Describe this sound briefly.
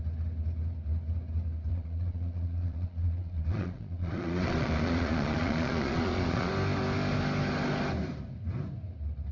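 Chevrolet Monte Carlo drag car's engine idling loudly.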